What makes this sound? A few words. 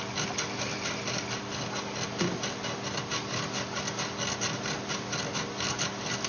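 needle file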